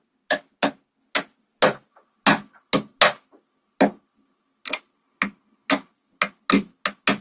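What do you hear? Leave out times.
Small magnetic balls clicking as blocks of them are snapped onto each other: sharp, irregular clicks, singly and in quick clusters.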